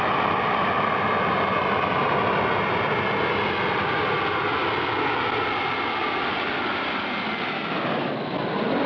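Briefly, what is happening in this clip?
Twin-engine jet airliner coming in to land and passing low overhead: a loud, steady jet engine noise with whining tones that slowly fall in pitch.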